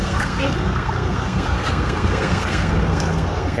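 Distant floatplane's propeller engine droning steadily at takeoff power as it lifts off the water.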